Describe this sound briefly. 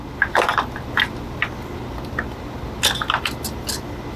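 Scattered sharp clicks and clinks of hard engine parts knocking together as the brake vacuum pump is worked off the back of the cylinder head by hand, coming a few at a time in small clusters.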